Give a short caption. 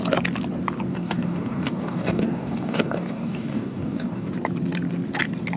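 Dog chewing and crunching raw food.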